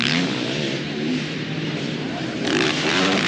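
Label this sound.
ATV engine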